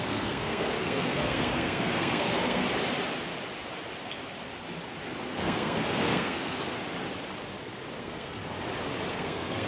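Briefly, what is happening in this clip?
Ocean waves breaking and washing in foam over rocks and sand.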